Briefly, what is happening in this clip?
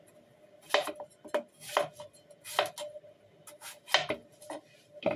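A kitchen knife cutting through peeled hairy gourd (cit kwa) into round slices, each cut ending in a sharp knock on the cutting board: about seven cuts at an uneven pace, under a faint steady hum.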